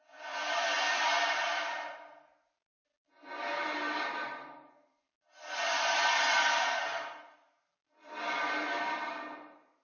Sound effects > Human sounds and actions
Breathing through long and narrow tube. Some delay and modulation added.